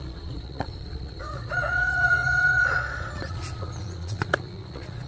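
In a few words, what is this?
rooster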